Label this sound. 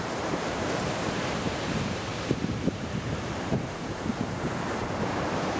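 ocean waves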